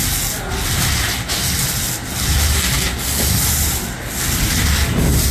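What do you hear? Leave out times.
Paint roller on an extension pole rolling wet ceiling white paint across a ceiling: a rubbing swish that swells and fades with each back-and-forth stroke.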